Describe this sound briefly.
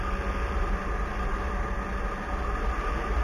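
Snowmobile engine and track running at speed on a trail, a steady whine over a heavy low rumble, its pitch wavering slightly.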